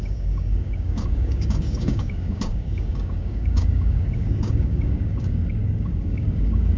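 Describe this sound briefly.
Semi truck cab while driving: a steady low engine and road rumble, with scattered light clicks and rattles.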